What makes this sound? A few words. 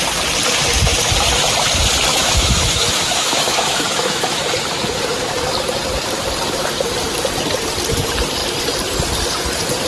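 stream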